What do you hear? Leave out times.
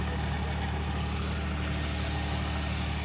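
Diesel engine of a JCB wheeled loader running steadily at idle close by, a constant low hum with no change in speed.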